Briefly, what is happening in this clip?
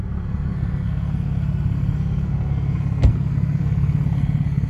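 The 6.7-litre Cummins straight-six turbo diesel of a Ram 5500 tow truck idling steadily with a low, even drone.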